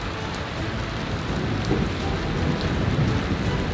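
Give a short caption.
Steady rain falling.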